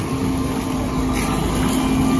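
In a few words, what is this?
trolleybus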